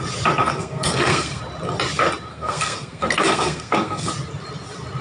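Steel ladle stirring a curd-based curry in a clay pot, scraping and knocking against the pot's sides at irregular intervals, with two louder knocks around three and a half and four seconds in.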